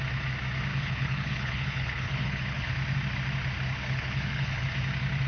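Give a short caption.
Diesel engine of a Kobelco SK200 excavator running steadily.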